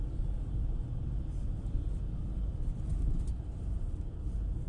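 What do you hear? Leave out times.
GAZelle Next minibus on the move, heard from the passenger cabin: steady engine drone and road rumble. Two thumps from bumps or the body.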